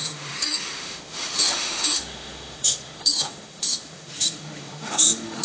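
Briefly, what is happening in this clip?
Newborn pinky mouse squeaking over and over while a baby snow corn snake swallows it alive.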